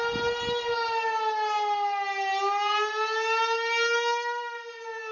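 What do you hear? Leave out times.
ASC T-128 outdoor warning siren sounding a fast wail.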